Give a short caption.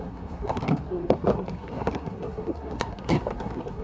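Background chatter of other shoppers and sellers at an outdoor sale, no clear words, with a low rumble of wind on the microphone. Scattered short clicks and knocks run through it, about eight of them.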